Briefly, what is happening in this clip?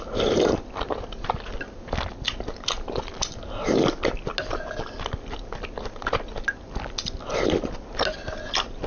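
Close-miked eating of seolleongtang.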